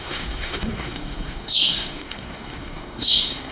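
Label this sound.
bird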